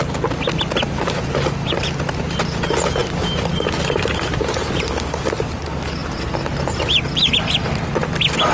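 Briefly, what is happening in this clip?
A brood of ducklings peeping: many short, high chirps in quick runs that keep overlapping.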